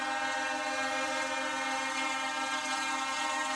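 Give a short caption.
Diesel locomotives pulling a freight train approach, their engine rumble and a steady high whine growing louder.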